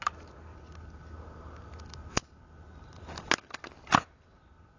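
Clicks and clacks of a break-barrel spring pellet gun being handled as it is readied for a firecracker-powered shot. There are a few light clicks, then a sharp click a little past two seconds, a quick cluster of clacks, and the loudest snap about four seconds in, as the barrel is shut.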